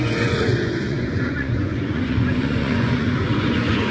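Speedway saloon car engines running together on the dirt track, a steady loud drone with one engine note falling as a car goes by right at the start.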